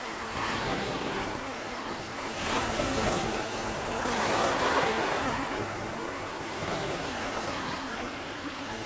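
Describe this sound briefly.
Ocean surf.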